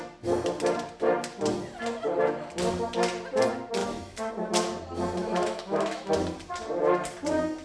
Isny im Allgäu, Schuhplattlerprobe - Schuhplattlerprobe